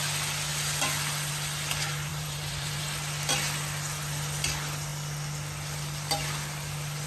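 Prawns, onions and tomatoes sizzling in hot oil in a metal kadhai while a metal spatula stirs them. The spatula scrapes and knocks sharply against the pan about five times.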